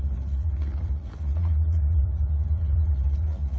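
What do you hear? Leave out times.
Domestic cat purring, a low steady rumble, while it is stroked.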